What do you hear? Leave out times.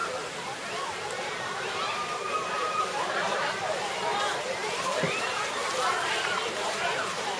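Crowd of people and children talking and calling at a busy swimming pool, many voices overlapping, over water sloshing and splashing.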